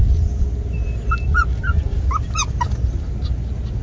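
Puppy whimpering: short high whimpers in two small clusters, about one and a half seconds in and again near the three-second mark, over a low rumble that is loudest at the start.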